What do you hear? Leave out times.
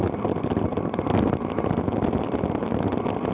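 Steady wind noise buffeting the microphone of a camera riding on a bicycle as it descends fast, with a fine crackle running through it.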